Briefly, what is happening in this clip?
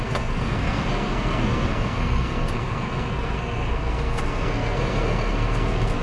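Massey Ferguson 5S.145 tractor's diesel engine running steadily, heard from inside the cab while the FL4121 front loader is worked from the joystick.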